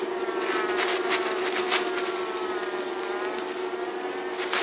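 A steady buzzing hum, with rustling of tent fabric being spread out on the grass, in bursts between about half a second and two seconds in and once more near the end.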